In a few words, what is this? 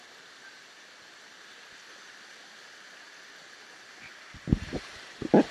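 waterfall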